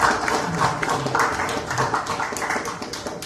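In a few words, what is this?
applause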